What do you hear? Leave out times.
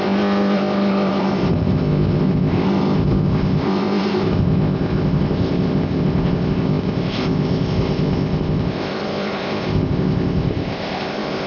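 DJI Phantom 2 quadcopter's electric motors and propellers, heard close up from the drone's own camera: a steady buzzing hum with a constant rush of prop wash. The pitch shifts up and down several times as the drone manoeuvres.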